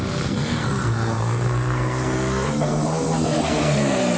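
Motorcycle engine revving hard, its pitch climbing and holding high, then dropping sharply near the end.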